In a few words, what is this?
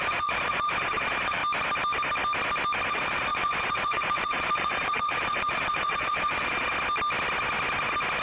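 radio static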